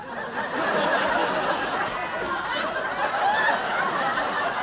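Studio audience laughing, a crowd of many voices building in the first second and carrying on steadily.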